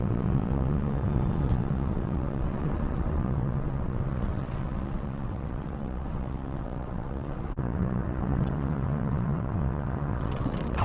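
Steady low rumble of road traffic on the highway bridge overhead, with a flurry of short clicks and rattles near the end.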